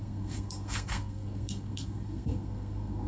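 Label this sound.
nail tools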